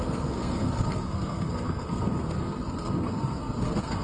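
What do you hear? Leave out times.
Steady rumble of wind buffeting and road vibration picked up by a handlebar-mounted GoPro Hero 2 on a bicycle riding along a paved street.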